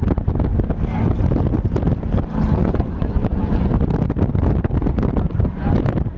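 Strong storm wind buffeting the camera microphone in loud, irregular low gusts, with dirt-track race cars running on the oval underneath.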